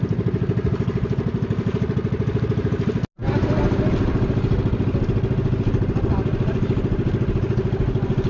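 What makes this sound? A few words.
boat engine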